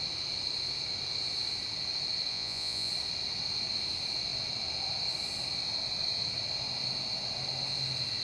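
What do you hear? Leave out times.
Night insect chorus: crickets trilling steadily at one high pitch.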